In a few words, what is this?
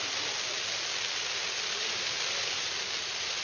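firework fountain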